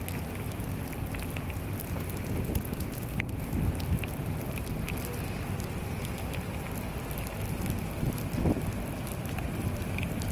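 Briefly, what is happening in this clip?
Heavy rain falling steadily, with scattered close raindrop ticks over an even hiss and a low rumble underneath.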